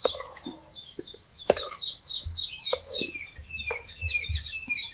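Small birds chirping in quick repeated high notes, about four a second, with a second, lower-pitched series of chirps joining about three seconds in. A few sharp clicks sound over it.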